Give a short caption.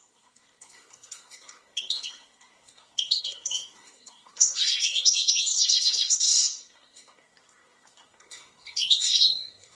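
European goldfinch singing.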